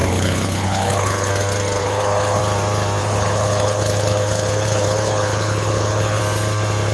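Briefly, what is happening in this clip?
Two-stroke backpack brush cutter being pull-started.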